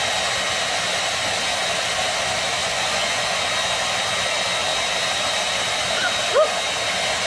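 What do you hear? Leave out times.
Handheld hair dryer running steadily, a constant rush of air with a faint high whine.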